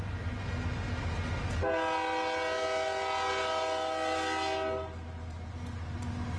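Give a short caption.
Nathan K3HA three-chime horn on a Union Pacific GE C44AC locomotive sounding the grade-crossing signal: long, long, short, long.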